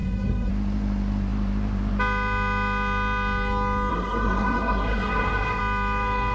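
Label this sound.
motorcycle engine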